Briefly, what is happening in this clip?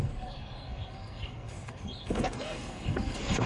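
MG4's folding rear seat back being swung upright and pushed into its latch.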